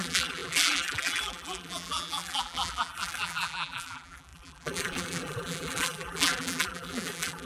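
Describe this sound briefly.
Skateboard wheels rolling on concrete, a steady rough rumble broken by sharp clacks and knocks of the board.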